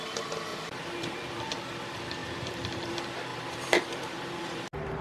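Small scattered clicks from a screwdriver and hands handling an induction cooker's copper coil and plastic housing, over a steady background hiss and a faint hum. One louder click comes about four seconds in.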